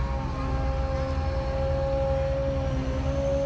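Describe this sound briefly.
Diesel engine of an RNLI Supacat launch and recovery tractor running as the tracked tractor moves on the slipway. A steady low rumble, with a steady high whine over it.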